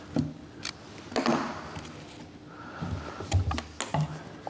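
Scattered clicks and knocks of plastic and metal as a Phillips screwdriver works a screw on a removed Mercedes W211 door lock and the lock housing is handled. The loudest cluster of clicks comes about one and a half seconds in, with a few dull thumps a little after the middle.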